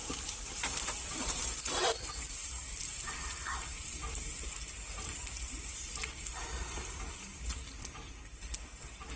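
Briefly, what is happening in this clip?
Tempering (tadka) in hot oil.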